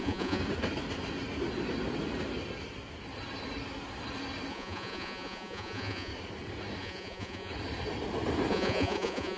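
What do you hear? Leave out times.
A freight train's cars (tank car, boxcars, covered hoppers) passing at speed: a steady rumble and rattle of steel wheels on rail, with the clickety-clack of wheels over rail joints, swelling and easing as each car goes by.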